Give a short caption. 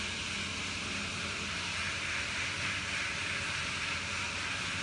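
Steady workshop machinery noise: an even hiss over a low machine hum.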